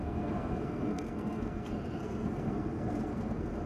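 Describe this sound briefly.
Steady cabin rumble inside a Boeing 737-400 rolling on the ground after landing: the CFM56 engines and the wheels on the tarmac make a dense, even low roar, with a couple of faint clicks.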